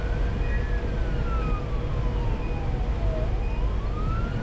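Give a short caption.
A fire engine's siren wails, heard from inside the cab of a 2010 Pierce Velocity pumper running on a call.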